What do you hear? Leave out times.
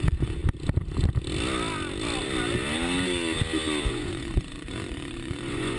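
Enduro dirt bike engine heard from on board, its revs rising and falling repeatedly as it is ridden hard along a rough trail, with knocks and rattles from the bumps.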